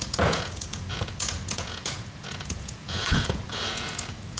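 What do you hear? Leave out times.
Irregular light clicks and taps in a quiet room.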